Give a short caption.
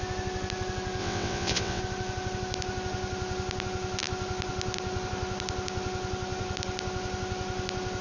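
Aircraft radio and intercom audio feed open between transmissions: a steady hiss and hum with scattered crackling clicks, and a faint tone that slowly falls in pitch.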